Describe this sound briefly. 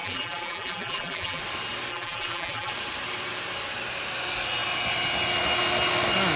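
Electric hand mixer running on its lowest speed, its beaters whirring steadily through batter in a plastic container with a thin motor whine.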